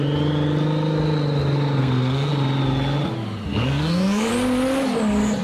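Off-road 4x4's engine running at a steady pitch, then dropping back about three and a half seconds in and revving up again, with a high whine rising with the revs.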